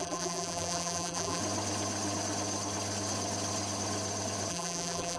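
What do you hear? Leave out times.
Myford ML7 lathe running at 500 rpm with a 50 mm boring head and insert boring bar taking a 40 thou cut in a mild steel bore.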